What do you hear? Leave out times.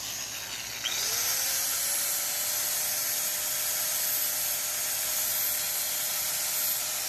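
A power tool motor runs steadily with a loud rushing noise and a steady whine.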